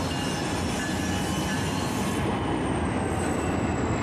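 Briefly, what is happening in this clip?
BNSF double-stack intermodal freight train rolling past close by: a steady rumble and clatter of wheels on rail, with a thin high wheel squeal held for long stretches and slowly falling in pitch.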